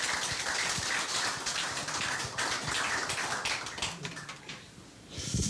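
Audience applauding: a dense patter of many hand claps that thins out and stops about four and a half seconds in.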